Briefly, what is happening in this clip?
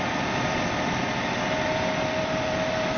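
Service truck's engine running with its PTO-driven hydraulic pump whining steadily as the Liftmoore hydraulic crane is worked.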